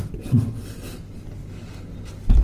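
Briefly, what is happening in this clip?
Close-miked eating sounds of a man taking thin kheer (rice pudding) from a spoon.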